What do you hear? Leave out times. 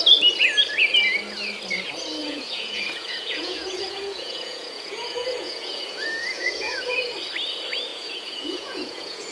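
Birds chirping and calling in many short notes over a steady high-pitched insect trill.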